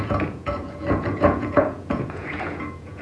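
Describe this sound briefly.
A thin metal tool scraping and chipping flaky rust scale off a steel cleaver blade, in quick irregular scratchy strokes with faint metallic ringing.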